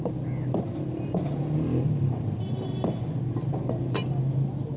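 Heavy meat cleaver chopping a raw chicken on a wooden stump block: about six sharp chops at irregular intervals, over a steady low traffic hum.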